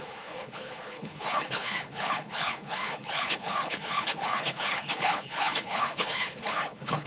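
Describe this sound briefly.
HP OfficeJet Pro 9012 inkjet printer printing its print-head alignment page: the print head shuttles back and forth in rapid, rhythmic ticking passes that come in spells with short pauses as the sheet advances.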